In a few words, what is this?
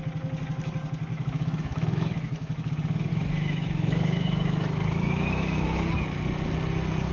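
motorcycle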